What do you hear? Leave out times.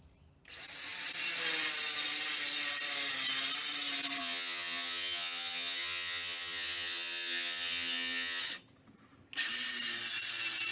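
Handheld circular saw ripping a 2x4 lengthwise into two strips, running in three long cuts with two brief stops, its motor pitch wavering under load. After the cutting, a few knocks as the wooden boards are handled.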